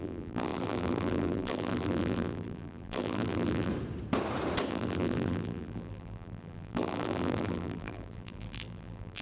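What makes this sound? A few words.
handgun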